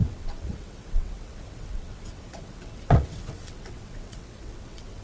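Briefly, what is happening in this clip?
Scattered clicks and low knocks of hand tools and fingers working at a metal radio chassis while a capacitor is fitted.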